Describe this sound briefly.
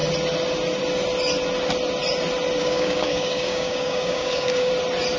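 Steady machine hum: one constant mid-pitched tone over an even hiss, with a few faint ticks.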